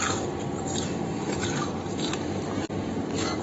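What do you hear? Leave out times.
Crispy breadcrumb-coated crinkle-cut oven fries crunching: a string of short, irregular, quiet crunches, the sign of a crisp-baked coating.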